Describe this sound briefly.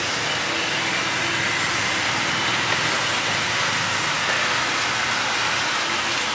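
Hot oil sizzling steadily in an electric deep fryer as a batter-coated corn dog fries.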